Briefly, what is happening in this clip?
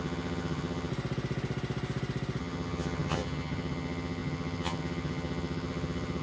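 Honda self-propelled mower's small engine running while cutting grass, its pitch wavering with the load and growing louder as it comes closer.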